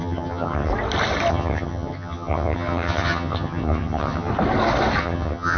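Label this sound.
kayak paddle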